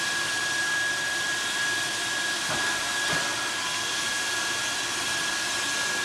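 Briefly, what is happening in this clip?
Steam locomotive No. 45 of the Skunk Train standing at rest and venting steam with a steady hiss. A thin, steady high tone runs through the hiss.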